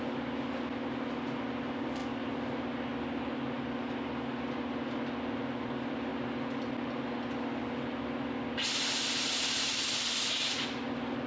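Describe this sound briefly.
Gravity-feed paint spray gun loaded with 2K high-build primer, triggered in five short bursts of hiss.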